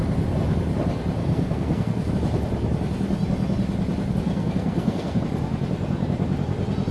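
Passenger express train running at speed, heard from inside one of its coaches: a steady, loud rumble and rattle of wheels on rail.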